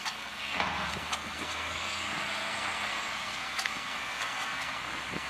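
An engine running with a steady low hum, which comes in about a second in, over a steady hiss.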